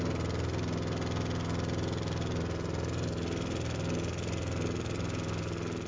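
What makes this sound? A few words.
boat engine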